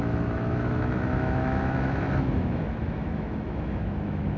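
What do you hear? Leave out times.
Yamaha R15 V3's 155 cc single-cylinder engine running under way, with wind noise.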